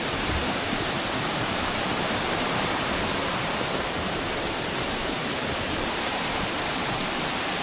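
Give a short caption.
Waterfall and stream rushing steadily: an even hiss of falling water.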